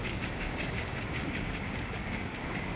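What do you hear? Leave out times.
E-bike riding along a packed snow trail: a steady rumble of tyres rolling and rattling over the snow, with wind rushing on the bike-mounted camera's microphone.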